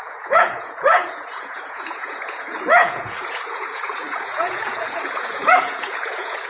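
A dog barking, four short barks spread over the few seconds, two in quick succession near the start. Underneath is the steady rush of a shallow stream running over rocks.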